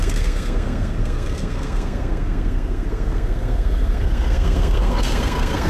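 Steady low rumble of city street noise, swelling with a brief hiss about four and a half seconds in.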